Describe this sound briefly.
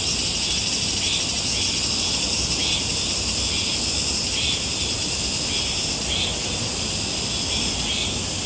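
Summer insect chorus.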